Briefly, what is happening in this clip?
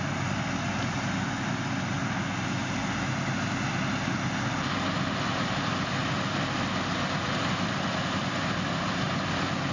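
Nuffield tractors pulling trailed Dronningborg combine harvesters through the crop: a steady, dense mix of several tractor engines and threshing machinery running together.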